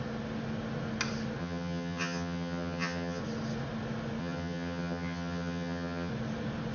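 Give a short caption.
Chalk writing on a chalkboard: short, irregular taps and scratches of the chalk as numbers are written out, over a steady low hum.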